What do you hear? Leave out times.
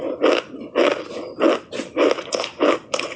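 Matcha-powdered ice being bitten and chewed: a dense run of sharp, irregular crunches, with a couple of short lulls.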